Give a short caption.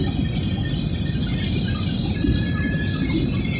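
Airliner cabin noise: a steady low rumble of engines and rushing air, with a thin high whine held over it.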